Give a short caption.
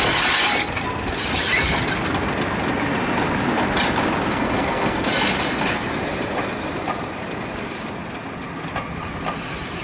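Class 31 diesel locomotive's English Electric V12 engine running as it passes close by.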